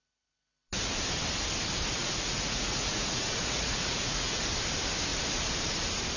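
A brief silence, then about a second in a steady, even hiss of static starts abruptly and holds unchanged.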